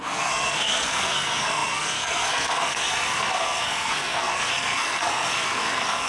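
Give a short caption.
Electric motor and plastic gear drive of a GP Toys Luctan S912 1/12-scale RC car whining as it drives, the pitch rising and falling with the throttle.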